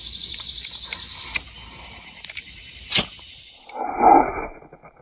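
Steel striker struck along a ferrocerium rod to throw sparks into a tinder bundle: a few faint clicks, then one sharp strike a little over two and a half seconds in, followed by a short rasping scrape about a second later. The child's strikes are too weak to light the tinder.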